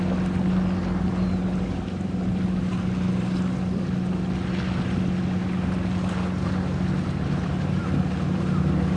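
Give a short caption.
Steady machinery hum from the destroyer escort DE-229 Abukuma's engines as the warship passes, one constant low drone with fainter overtones, with wind rumbling on the microphone.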